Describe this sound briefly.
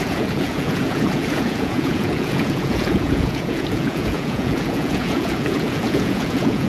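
Hot tub jets running.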